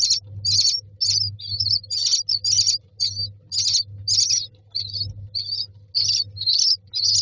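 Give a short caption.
Common myna nestlings begging for food.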